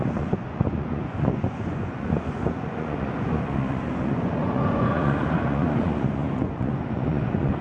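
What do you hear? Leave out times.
Strong wind rushing and buffeting over the microphone, with a steady low city rumble underneath.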